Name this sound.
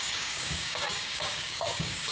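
stir-frying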